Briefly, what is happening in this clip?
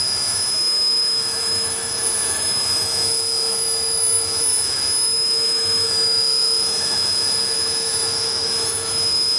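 DMG DMU 100 monoblock 5-axis machining center running.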